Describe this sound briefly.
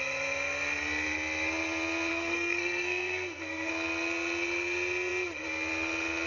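Suzuki GSX-R750 racing motorcycle's inline-four engine at racing speed, heard from onboard the bike.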